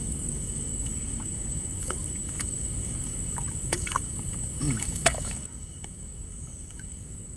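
Low rumbling handling noise with a few light clicks and knocks as fishing tackle and a plastic bait bucket are picked up. The rumble falls away about six seconds in.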